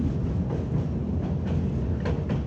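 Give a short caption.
Tatra T6A5 tram running along its track, heard from inside the car: a steady low rumble from the running gear, with irregular sharp clicks and knocks as the wheels pass over the rails.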